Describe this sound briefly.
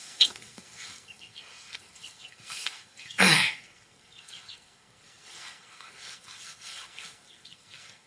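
Raw chicken being chopped on a wooden block with a heavy knife.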